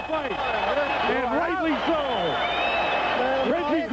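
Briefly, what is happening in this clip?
Boxing-arena crowd noise with many overlapping voices shouting at once, a dense steady din right after the referee stops the fight on a knockout.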